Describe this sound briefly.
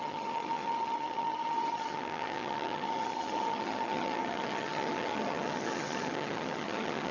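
Taiwan Railways train running past with a steady high-pitched wheel squeal over the rumble and clatter of its wheels.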